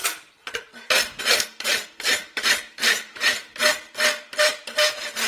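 Farrier's rasp worked in quick, even strokes across the branch of a steel bar horseshoe held in a vise, about two and a half strokes a second, after a brief pause about half a second in.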